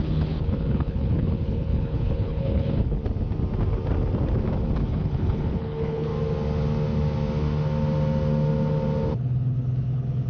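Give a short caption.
Outboard motor on a bass boat throttling up.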